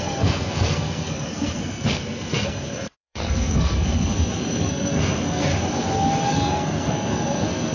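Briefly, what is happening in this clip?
A street tram rolling along its rails, heard on board.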